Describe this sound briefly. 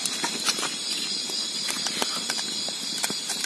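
A machete blade prying open a fire-charred bamboo cooking tube, making many sharp cracks and clicks as the bamboo splits lengthwise. A steady high insect chorus runs underneath.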